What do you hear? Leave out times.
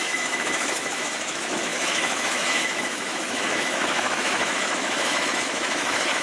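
Kamov Ka-27 Helix coaxial-rotor helicopter hovering close by: a steady, loud rotor and engine noise with a thin, high, steady whine running through it.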